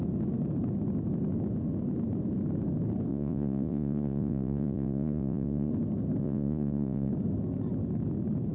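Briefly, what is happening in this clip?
Steady low rumble of a Boeing 757-200's jet engines and rushing air heard inside the passenger cabin during the climb just after takeoff.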